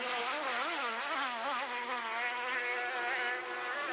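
Racing powerboat engine at high revs, its pitch swooping up and down quickly for the first couple of seconds, then holding steadier.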